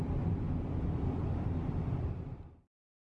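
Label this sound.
car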